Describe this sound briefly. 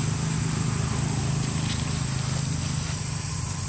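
A steady low mechanical hum, with a few faint clicks over it.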